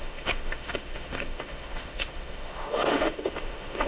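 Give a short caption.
Close-miked eating sounds: chewing chewy rice cakes in spicy tteokbokki sauce, with a steady stream of small wet mouth clicks and smacks.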